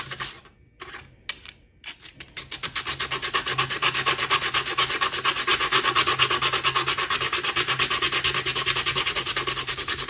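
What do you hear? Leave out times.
A small model-railroad car part rubbed back and forth on sandpaper laid flat on a countertop: a long spell of fast, even sanding strokes.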